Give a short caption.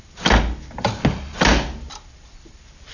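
Hand work on a Predator 420 cc engine's carburetor and throttle linkage, with the engine off: scattered light metal clicks as parts are handled.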